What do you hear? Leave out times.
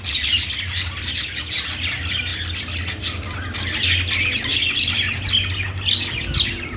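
A cageful of budgerigars chirping and calling together: many short, overlapping calls in a continuous chatter with no pauses.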